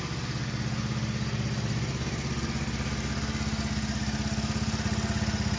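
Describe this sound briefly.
A Honda Beat 2018 scooter's single-cylinder fuel-injected engine idling steadily.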